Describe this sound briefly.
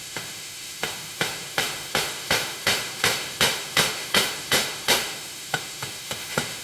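Hammer driving nails into wood.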